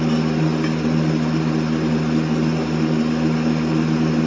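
Steady, unchanging machine hum with a few low steady tones.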